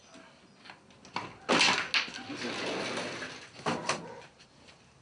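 A wooden door being unlocked and opened: a loud clatter with a sharp click about two seconds in, a scraping rustle, then two more knocks near four seconds.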